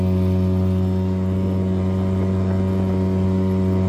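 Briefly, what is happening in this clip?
Apache 5 five-horsepower outboard motor running steadily at a constant pitch, pushing the boat along at speed, about 28 km/h.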